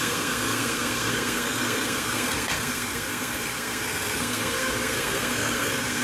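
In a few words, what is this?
meat grinder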